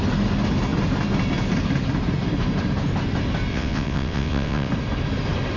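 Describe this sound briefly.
Covered hopper cars of a CN freight train rolling past steadily: a continuous low rumble with the wheels clacking over the rail joints.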